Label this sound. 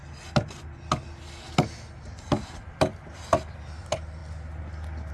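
wood striking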